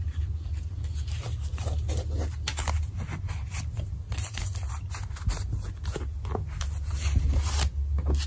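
Close hand-handling of bookbinding thread and paper pages: a run of short rustles and rubs, busiest in the middle, over a steady low hum.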